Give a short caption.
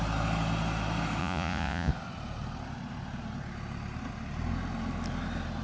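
JCB backhoe loader's diesel engine running, with the revs rising in three swells as it works the loader arm and drives.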